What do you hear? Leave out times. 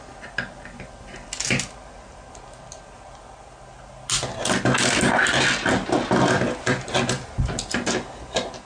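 Hard plastic K'nex rods and connectors clicking and rattling in the hands as they are fitted together.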